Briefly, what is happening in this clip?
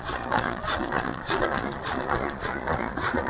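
1925 Hein 18 hp single-cylinder marine hot-bulb engine running slowly.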